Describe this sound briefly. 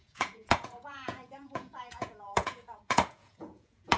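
A meat cleaver chopping raw chicken pieces on a round wooden chopping block.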